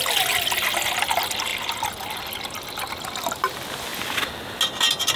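Water poured from a bottle into a metal camping pot, filling it. Near the end come several sharp metallic clinks as the pot is handled onto the stove.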